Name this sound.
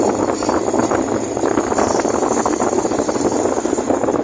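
vehicle wind noise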